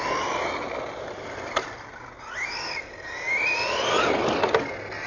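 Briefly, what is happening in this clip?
1:8-scale CEN Racing Ford Puma Rally1 RC car driving fast on a concrete driveway: its brushless motor whines up and down in pitch over several throttle bursts, over the rushing noise of its tyres on the concrete.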